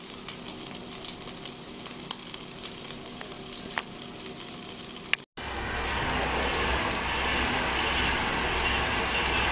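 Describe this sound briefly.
Meat skewers sizzling and crackling on a smokeless charcoal grill, with scattered sharp pops.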